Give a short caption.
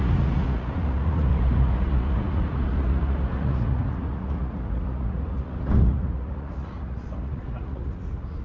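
Street traffic: a motor vehicle's engine rumbling close by and a car passing.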